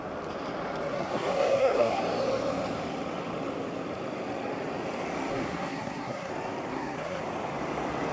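Steady road-traffic noise from motorcycles and cars on a city bridge, a continuous rumbling hiss that swells briefly about two seconds in.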